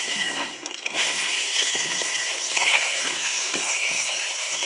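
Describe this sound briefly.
Water sloshing and splashing in a shallow basin as plastic toy trucks are moved about in it.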